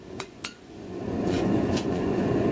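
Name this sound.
hammer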